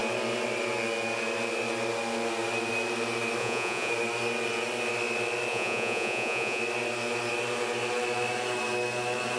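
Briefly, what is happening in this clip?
Sky-Hero Spy 750 Y6 hexacopter hovering on 17-inch propellers: the steady buzz of its six motors and props, with a high whine on top, the pitch wavering slightly as the throttle keeps correcting to hold position.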